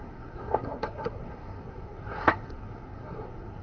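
A few light clicks and taps from a resin coaster being picked up and handled on a workbench, the sharpest about two and a half seconds in, over low room noise.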